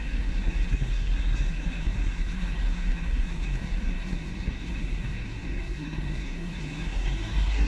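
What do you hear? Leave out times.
Phantom X1 ultralight's two-stroke engine and propeller running at taxi power on a grass strip.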